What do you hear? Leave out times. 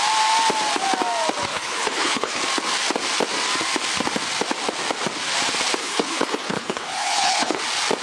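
Fireworks display: aerial shells bursting and crackling in a dense, continuous run, many bangs close together with no pause.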